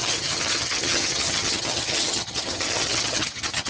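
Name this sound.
packaging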